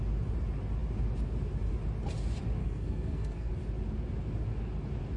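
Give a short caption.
Car driving in traffic, heard from inside the cabin.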